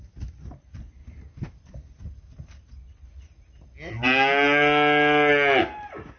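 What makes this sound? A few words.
calf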